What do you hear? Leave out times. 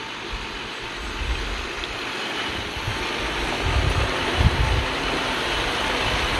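Komatsu D51PX crawler bulldozer's diesel engine running steadily under load, a dense rumbling noise with a few heavy low thuds.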